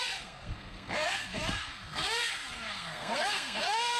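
Nitro RC car's small two-stroke glow engine revving in repeated throttle bursts, its high pitch sweeping up and falling back several times, then held at the top for about half a second near the end.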